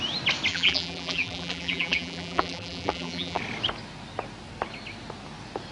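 Small birds chirping in quick, short calls over a faint steady hiss, with sharp footsteps now and then.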